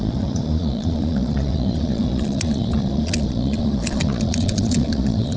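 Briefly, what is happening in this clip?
Groundhog crunching and chewing peanuts, a scatter of sharp crackling clicks over a steady low rumble.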